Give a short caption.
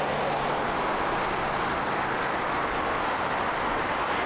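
Jet airliner's engines running loud and steady, a dense rushing noise that holds at the same level throughout.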